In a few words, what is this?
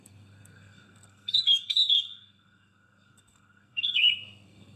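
bulbul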